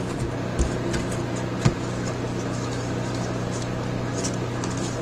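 Baseball trading cards handled and flipped through by hand, giving a few soft clicks and taps, the sharpest about one and a half seconds in. A steady low hum runs underneath.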